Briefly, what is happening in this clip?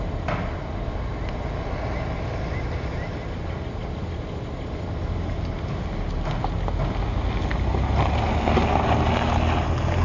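Road traffic: a steady low rumble of vehicles, including a heavy truck, with cars driving past.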